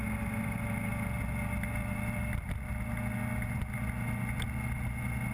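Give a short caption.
Motorcycle engine heard from an onboard camera.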